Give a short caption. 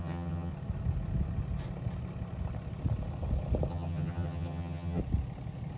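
Ram pickup truck engine running at low speed as it pulls a loaded gooseneck trailer.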